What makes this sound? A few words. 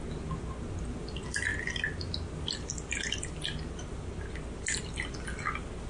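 liquid pouring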